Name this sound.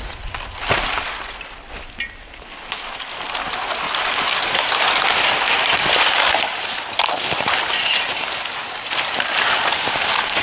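rustling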